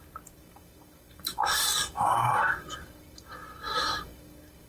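A man's quiet breathing: a breathy exhale about one and a half seconds in, a short low hum just after it, and a fainter breathy sound near four seconds.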